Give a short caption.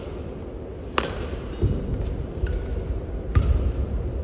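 Badminton rally.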